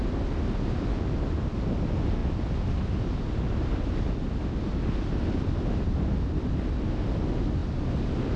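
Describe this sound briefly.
Steady wind buffeting the microphone over the wash of open-sea waves, a continuous low rushing noise with no breaks.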